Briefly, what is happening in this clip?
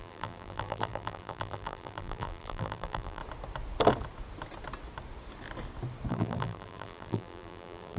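Honeybees buzzing around an opened hive, a few flying close past with a rising and falling pitch, over a dense crackle of small clicks. Four sharp knocks come at intervals as wooden hive covers are taken off and set down.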